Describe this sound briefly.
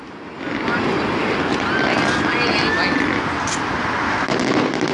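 Aerial fireworks shells bursting.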